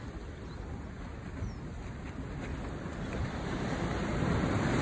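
Ocean surf washing onto a sandy beach, with a wave building and breaking so that the sound grows louder toward the end.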